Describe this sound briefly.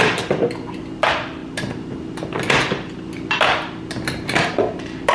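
Clear plastic food-storage canisters being opened and pressed shut while a spoon scoops out dry toppings.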